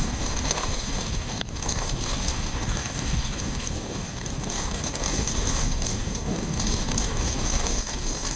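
Steady low rumble of wind buffeting the microphone during a bike ride, with rolling and rattling noise and a thin, steady high whine.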